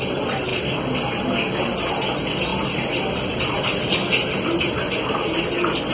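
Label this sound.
water tap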